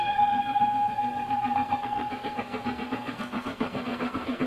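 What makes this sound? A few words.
steam locomotive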